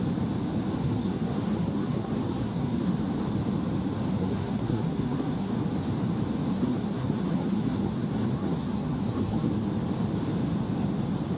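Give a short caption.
Steady low drone of engines and rushing air inside the cabin of a Boeing 757-200 descending on final approach with flaps extended.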